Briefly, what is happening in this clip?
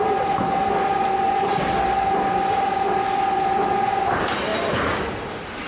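FARBAL FM5D multi-width film wrapping machine running.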